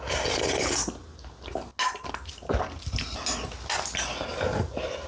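Mouth slurping spicy ramen broth from a spoon: one loud wet slurp just under a second long, near the start. It is followed by a run of short clicks and smacking mouth sounds of eating.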